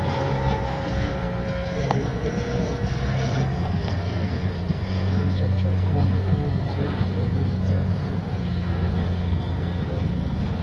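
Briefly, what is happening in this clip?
Electric ducted fan of an RC jet (80 mm 12-blade fan on an inrunner brushless motor) whining in flight, its high tone stepping up and down as the throttle changes.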